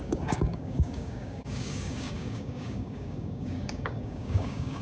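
Objects being handled on a kitchen counter: a few sharp knocks and taps in the first second, then a soft hiss lasting about a second, over low handling noise.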